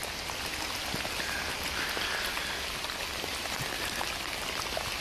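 Steady rain falling, with scattered single drops ticking close by, over the faint trickle of a small runoff stream spilling down a little drop.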